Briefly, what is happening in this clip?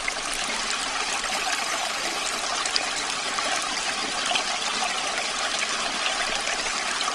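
Steady, unchanging sound of running water, like a flowing stream.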